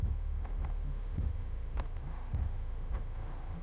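Infinity 12-inch car subwoofer playing a bass-heavy track, a steady deep bass tone with a punchy beat about every 0.6 seconds. It is being driven at about 410 watts into 3.5 ohms on an amplifier power test, just backed down from clipping.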